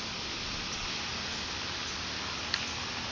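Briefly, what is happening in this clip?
Steady outdoor background hiss.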